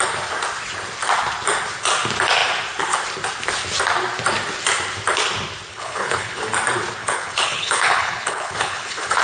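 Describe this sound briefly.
Table tennis rally.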